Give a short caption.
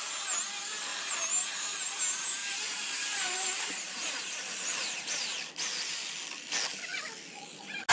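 Corded electric chainsaw running and cutting through a weathered wooden block, its pitch wavering as the load changes.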